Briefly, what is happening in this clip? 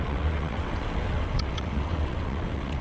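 Ride noise from an electric scooter at about 26 km/h: wind buffeting the handlebar camera and the small tyres rumbling on the pavement, with a few light clicks and rattles.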